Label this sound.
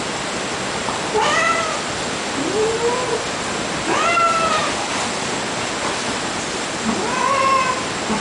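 cat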